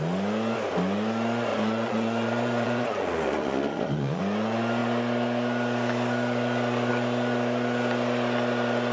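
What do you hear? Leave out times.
Husqvarna 580BTS backpack blower's two-stroke engine running at full throttle.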